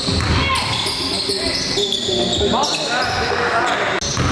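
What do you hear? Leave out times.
Sounds of an indoor basketball game echoing in a gym: a basketball bouncing on the hardwood floor, short sneaker squeaks, and players' voices.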